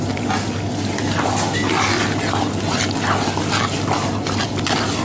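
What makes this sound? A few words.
ladle stirring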